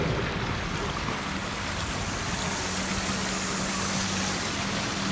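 Steady outdoor wind noise with a faint low hum through the middle. Near the end it switches abruptly to rougher, gusty wind buffeting on the microphone.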